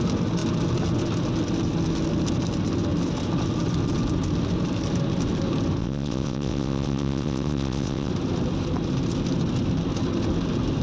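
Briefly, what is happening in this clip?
Steady road noise inside a car's cabin on a wet highway: tyre hiss on the wet road over a low engine hum, with a faint whine.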